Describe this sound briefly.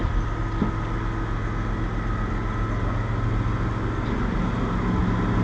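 SNCF Z 5300 electric multiple unit starting off from standstill and pulling away.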